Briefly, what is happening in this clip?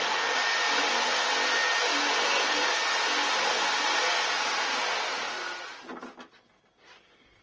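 Steel shotgun part, a trigger guard, being worked with a hand file.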